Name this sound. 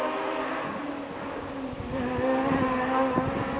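engine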